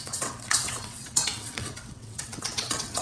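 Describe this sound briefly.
Stainless-steel dog bowl clinking and scraping as kittens scrabble and climb about inside it: a run of small, irregular clicks and scrapes of claws and paws on the metal.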